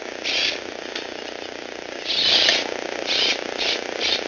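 Small Tomy Aero Spider electric motor driving Lego Technic gears, whirring in a series of short bursts of about a third of a second each as it is switched on and off by remote, with one longer burst about two seconds in.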